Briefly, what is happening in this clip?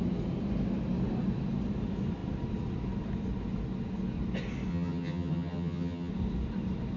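Cabin noise of an Airbus A320-214 taxiing, with its CFM56-5B engines at idle.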